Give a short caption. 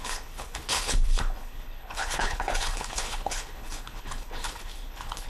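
Foil trading-card pack wrapper crinkling and tearing as it is peeled open by hand, in irregular bursts.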